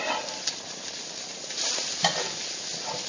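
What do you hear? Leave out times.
Spiralized turnip and onions sizzling in a cast iron pan as they are stirred.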